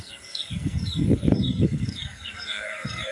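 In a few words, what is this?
bird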